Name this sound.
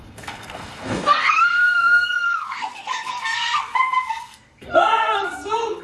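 screaming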